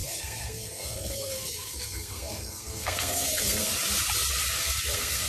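Vegetables going into melted butter in a hot pot: about three seconds in they hit the butter and a steady sizzle starts and keeps going.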